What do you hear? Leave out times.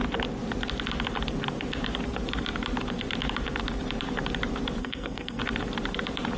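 Steady, fast typing on a KBD67v2 MKII custom 65% mechanical keyboard with a brass plate, PCB and plate foam, lubed and filmed Tealios v2 linear switches and lubed Durock v2 stabilizers under GMK keycaps: a dense, uneven run of keystroke clacks.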